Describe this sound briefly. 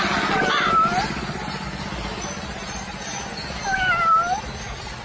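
Animal cries.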